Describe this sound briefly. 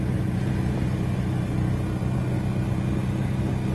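ATV engine running steadily while under way, its note rising and falling a little as the throttle changes.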